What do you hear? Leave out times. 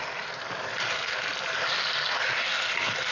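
Raw minced meat sizzling on fried carrots and onions in a hot kazan as a metal spoon stirs it.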